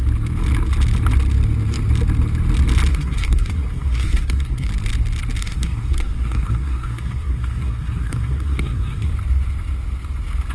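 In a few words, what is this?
car engine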